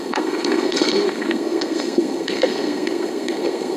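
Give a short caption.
Baseballs popping into leather gloves again and again at uneven intervals as several pairs play catch, some near and some farther off.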